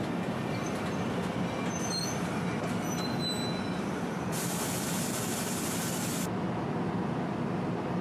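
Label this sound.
train horn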